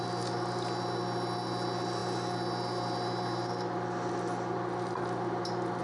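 Countertop induction cooktop humming with a thin high whine as it heats an empty steel pan. The whine cuts off about three and a half seconds in while the hum carries on, and there is a single click near the end.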